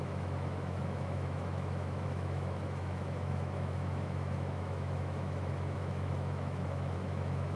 Recordist: Ribbet Malone
Description: Outside the Marijos Church. Mostly ventilation noise. Recorded with ZOOM H2N Handy Recorder.
Nida, Lithuania, 27 July 2016